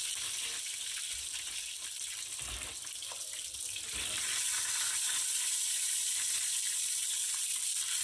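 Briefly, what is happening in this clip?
Shrimp pastelitos sizzling in hot oil in a skillet.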